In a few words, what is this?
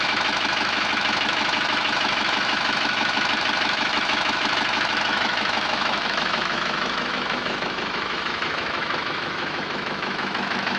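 truck engine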